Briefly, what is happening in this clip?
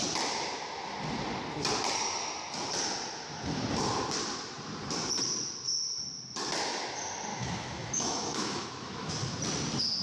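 A squash rally: the rubber ball cracking off rackets and smacking the court walls in sharp knocks at irregular intervals, with rubber-soled shoes giving short high squeaks on the wooden floor.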